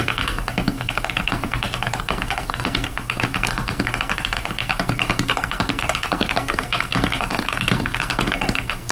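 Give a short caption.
Continuous fast typing on a GK61 60% mechanical keyboard fitted with lubed Gateron Optical Red linear switches, o-ring mounted and dampened with polyfill: dense keystroke clacks with a few short pauses. Its stock stabilizers give some rattle on the long keys.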